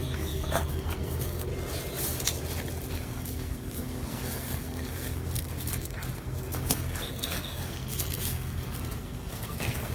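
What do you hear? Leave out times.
A golden retriever mother and her puppies playing on gravel: scuffling and scattered clicks from paws and the toy, with a few faint high-pitched squeaks, over a steady low hum.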